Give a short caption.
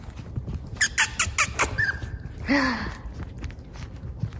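Yorkiepoo puppies playing together.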